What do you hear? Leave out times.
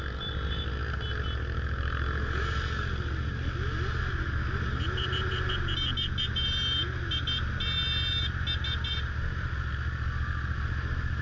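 Motorcycle engine running steadily at a slow riding pace, heard from on the bike with wind noise on the microphone. Other engines nearby rise and fall in pitch a few times, and a few brief high chirps come and go.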